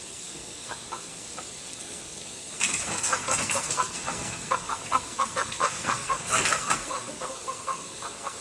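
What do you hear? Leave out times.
Chickens clucking.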